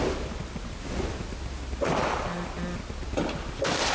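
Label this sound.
whip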